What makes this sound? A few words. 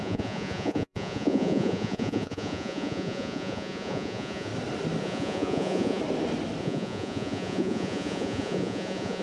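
electric train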